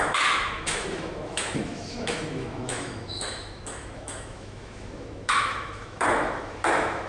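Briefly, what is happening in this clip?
Table tennis rallies.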